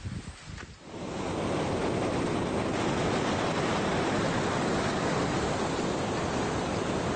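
Ocean surf breaking on the shore: a steady wash of wave noise that comes in about half a second in, after a short, quieter stretch of low rumble.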